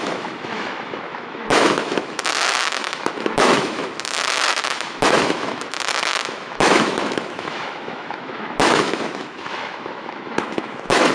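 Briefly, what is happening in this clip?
Weco 'Hurricane' consumer firework cake firing.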